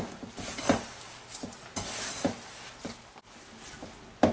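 Hands kneading soft puri dough in a ceramic bowl: soft, irregular knocks and rubbing as the dough is pressed and turned against the bowl.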